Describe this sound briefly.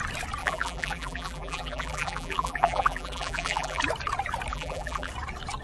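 A thin stream of water pouring steadily onto plastic toy cars and trucks, splashing off them and into a toy truck's bed.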